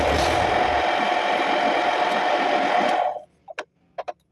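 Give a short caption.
A homemade wood lathe running with a hand rubbing against the spinning wooden piece, a steady scraping hiss over a steady whine.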